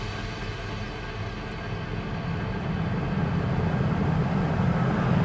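Inboard engine of a classic wooden mahogany runabout running at low speed on the water. It is a steady low rumble that grows louder as the boat comes closer.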